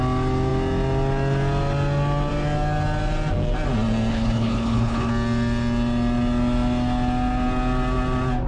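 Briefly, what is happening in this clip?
A racing kei car's engine running hard in the cabin.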